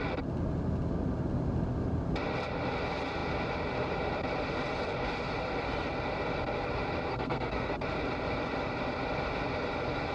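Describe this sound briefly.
Steady drone of a car driving at highway speed, heard from inside the cabin: engine and tyre noise.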